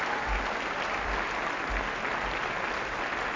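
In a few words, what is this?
applause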